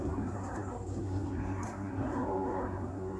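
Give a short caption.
A steady low mechanical hum, as of an engine or machine running.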